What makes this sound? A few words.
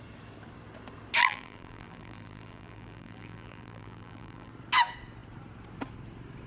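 animal call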